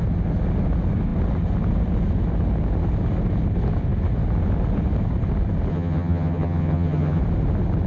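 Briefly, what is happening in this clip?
The engine of a vehicle cruising steadily along a road, with wind noise over it.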